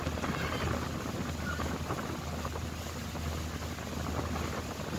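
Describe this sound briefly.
Boat engine droning low and steady under wind rushing over the microphone.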